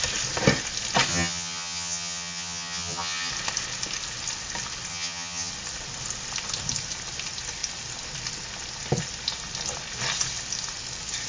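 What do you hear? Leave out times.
Eggs sizzling steadily in hot bacon grease in an electric frying pan. Now and then a spatula scrapes and taps against the aluminium pan as the eggs are moved.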